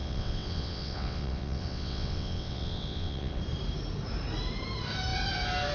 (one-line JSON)
{"title": "Zuidwal, Den Haag, Nederland - Creaking Escalator", "date": "2015-07-14 20:06:00", "description": "It's a creaking escalator... as you can hear. Binaural recording made in the Parking Grote Markt.", "latitude": "52.08", "longitude": "4.31", "altitude": "11", "timezone": "Europe/Amsterdam"}